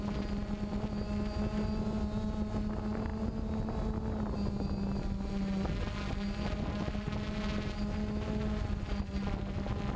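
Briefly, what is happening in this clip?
Quadcopter drone's motors and propellers buzzing steadily in flight, heard from the drone's own camera, their pitch shifting slightly now and then, over a low wind rumble on the microphone.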